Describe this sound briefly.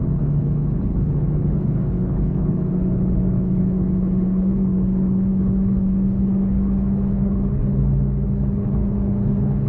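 Onboard sound from inside a VW Golf GTI TCR at high speed: its engine running steadily under load, with road and wind noise.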